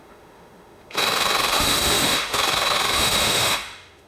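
Ryobi One+ HP 18-volt compact 3/8-inch impact wrench hammering in reverse on a torqued nut to break it loose. It starts about a second in and runs for about two and a half seconds, with a brief break near the middle.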